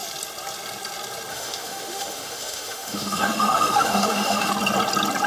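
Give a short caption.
Scuba regulator breathing underwater.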